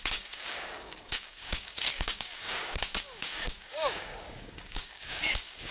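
Shotgun volley at a flock of teal: several shotguns fire a ragged string of about a dozen sharp reports over some six seconds. The loudest come right at the start and around three seconds in, with the last few spaced out toward the end.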